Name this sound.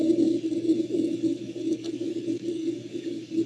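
hum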